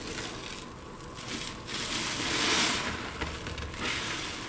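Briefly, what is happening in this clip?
Soap-soaked sponges squeezed and lifted by gloved hands in a plastic tub of foamy water.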